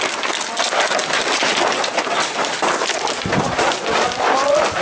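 Busy, irregular crackle of footsteps on a gravel floor and rustling gear as airsoft players move quickly through close quarters, with many sharp clicks.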